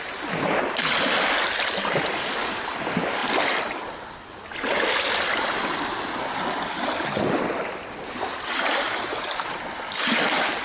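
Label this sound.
waves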